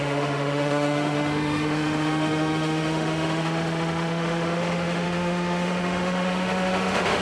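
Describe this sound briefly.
Ack Attack streamliner's twin turbocharged Suzuki Hayabusa engines pulling hard under full acceleration, their pitch climbing steadily with speed over rushing wind noise.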